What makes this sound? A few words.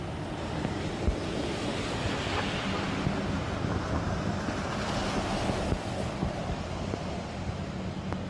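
vehicle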